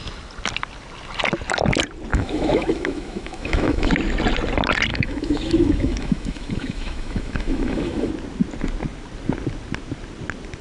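Seawater sloshing and splashing around a camera held at the surface, with a cluster of sharp loud splashes a little over a second in and more splashing around four to five seconds in.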